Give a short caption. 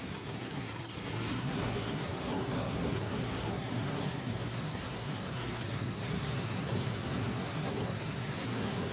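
Old Massey-Harris self-propelled combine running while harvesting grain: its engine and threshing machinery make a loud, steady noise.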